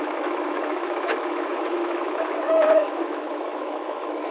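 Diesel engines of a JCB 3DX backhoe loader and a Swaraj tractor running steadily as the backhoe digs and lifts a bucket of soil. There are a couple of faint knocks and a short, louder whine near the middle.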